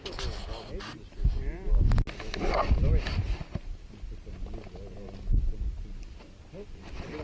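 Indistinct voices talking with a low rumble of wind on the microphone, and a single sharp thump about five seconds in.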